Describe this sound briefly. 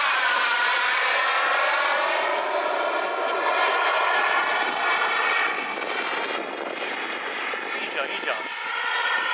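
A radio-controlled model MiG-29 jet flying by low.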